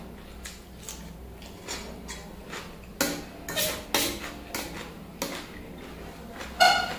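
Eating noises: a string of soft clicks from chewing and from a metal fork working through noodles on a stainless steel plate, with a louder ringing clink of the fork against the plate near the end.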